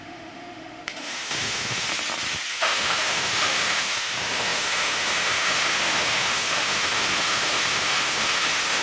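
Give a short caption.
Multipro CUT 65 air plasma cutter cutting through 10 mm steel bar.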